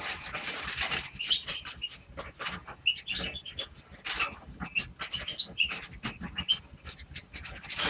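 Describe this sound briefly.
Caged finches (common redpoll, Eurasian bullfinch and European greenfinch) giving many short chirps and twitters.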